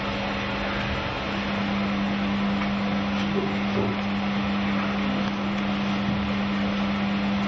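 Electric centrifugal honey extractor running, a steady motor hum with one low tone that strengthens slightly about a second in, as the spinning frames throw the honey out of the combs.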